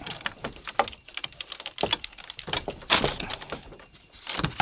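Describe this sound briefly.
Irregular thunks, knocks and cracks of bamboo being chopped and fitted by hand with a knife, in clusters of strokes with short pauses between.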